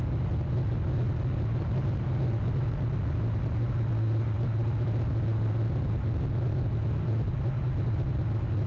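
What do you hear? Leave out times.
Steady, loud low rumble with a hum in it, unchanging throughout.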